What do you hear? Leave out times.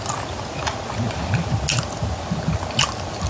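Close-miked eating: chewing and wet mouth sounds, with sharp crunchy clicks scattered through.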